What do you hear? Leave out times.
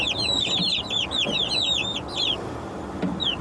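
A brood of Rhode Island Red chicks peeping.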